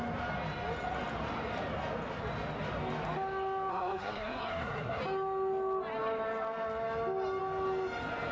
Calçadão de Londrina: Manifestação contra Dilma Rousseff - Manifestação contra Dilma Rousseff / Manifestation against Dilma Rousseff
Panorama sonoro: milhares de participantes de uma manifestação contra a presidenta Dilma Rousseff com apitos, cornetas, caminhões de som e palavras de ordem. A manifestação se originou na Avenida Higienópolis e percorreu todo o Calçadão em um domingo à tarde.
Thousands of participants in a demonstration against President Dilma Rousseff with whistles, horns, sound trucks and slogans. The demonstration originated in the Avenue Higienópolis and it crossed the whole Boardwalk on a Sunday afternoon.
Londrina - PR, Brazil, 13 March 2016